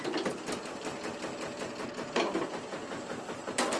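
Small engine of a site dumper, started with a hand crank, running with a fast, even clatter.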